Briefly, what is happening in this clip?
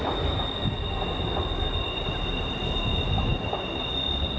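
Wheels of a Northern Sprinter diesel multiple unit squealing on a curve as it pulls away over a low running rumble.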